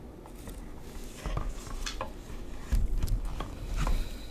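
A hardcover book being closed and set on a wooden book stand: a string of light knocks and clicks, some with a dull thud.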